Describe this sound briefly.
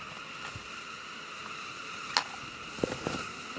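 Agitated honey bees swarming around an open hive, buzzing in a steady drone: the bees are defensive and stinging. A few sharp clicks and knocks break through.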